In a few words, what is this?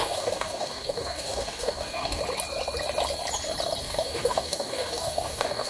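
chirps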